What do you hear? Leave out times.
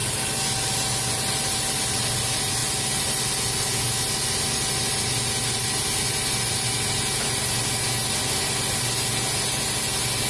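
OKK HM6300S horizontal machining center running during a rapid-traverse axis demonstration: a steady low hum and hiss, with faint motor whines that come and go as its axes move.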